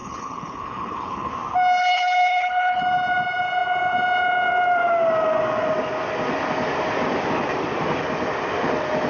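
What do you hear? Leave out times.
A WAP-4 electric locomotive's horn sounds in two long blasts.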